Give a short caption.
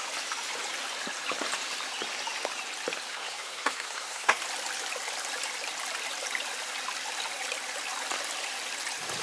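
Running water, a steady splashing hiss, with scattered light clicks of footsteps on the trail.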